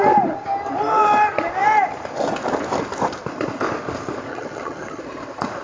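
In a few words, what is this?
footsteps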